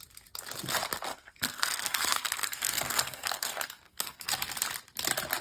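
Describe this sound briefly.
Clear plastic packaging bag crinkling and rustling as it is opened and handled, with the small resealable bags of diamond-painting drills inside it; irregular crackling with a few brief pauses.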